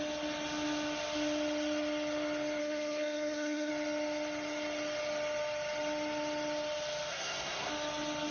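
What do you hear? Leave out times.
Spindle of a multi-spindle CNC router whining with a steady tone as its bit routes grooves into a wood board.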